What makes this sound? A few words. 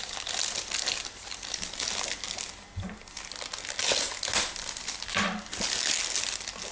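plastic bag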